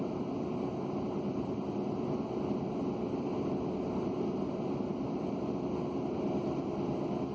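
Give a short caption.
2005 Dodge Dakota pickup driving at steady speed, heard from inside the cab: steady tire and road noise with a constant drone, which the driver takes for a worn wheel bearing, though it could be just the tires.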